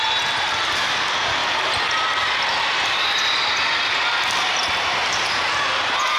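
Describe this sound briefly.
Steady din of an indoor volleyball hall: volleyballs bouncing and being hit, sneakers squeaking on the court floor, and voices, with no single sound standing out.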